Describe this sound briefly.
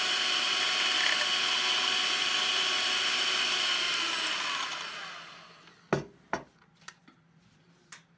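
Electric hand mixer with twin wire beaters whisking egg whites to a foam, its motor running with a steady whine.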